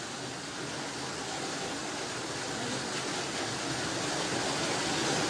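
Fast-flowing floodwater rushing down a street in a steady rush that slowly grows louder.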